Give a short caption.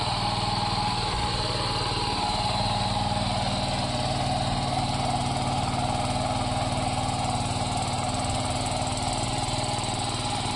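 A 7 hp mini power tiller's small engine running steadily.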